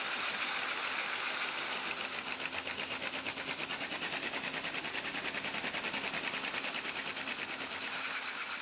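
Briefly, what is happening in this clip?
Small single-acting, double-cylinder model steam engine running fast: a rapid, even chuffing of exhaust puffs over a steady hiss.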